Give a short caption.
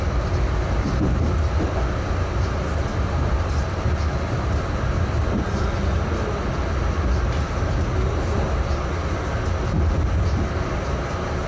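R68A subway car running at speed, heard from inside the car: a steady low rumble of wheels on rail.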